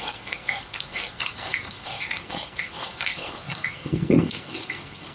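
Dog licking a plastic board, quick wet laps about three a second, with one louder low bump about four seconds in.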